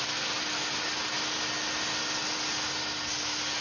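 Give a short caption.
Mytee Lite 8070 carpet extractor running steadily.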